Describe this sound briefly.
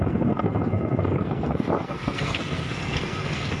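Steady running noise of a moving road vehicle, heard from on board as it crosses the bridge: engine, tyres and wind mixed together.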